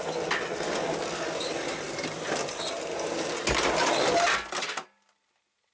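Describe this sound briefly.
Metal folding chairs scraped, creaked and rattled as Foley, with small metallic clinks.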